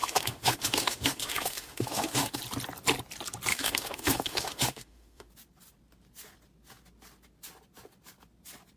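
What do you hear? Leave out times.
Hands squishing and kneading slime.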